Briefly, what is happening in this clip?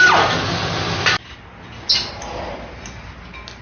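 A quick run of shop power tools cut one after another: an angle grinder cutting steel.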